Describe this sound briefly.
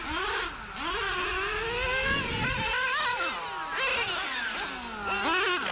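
Two 1/8-scale nitro GT RC cars, a Hot Bodies RGT8 and a Mugen MGT7, running laps. Their small two-stroke nitro engines (XRD SS7 and Rody R21GT) rev up in rising whines on the straights and fall off for the corners, over and over, as they pass close by.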